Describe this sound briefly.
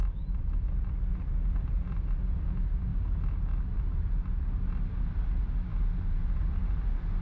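Steady low engine hum.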